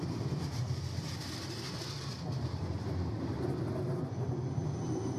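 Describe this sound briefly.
Siemens Combino Plus low-floor tram approaching and passing close by.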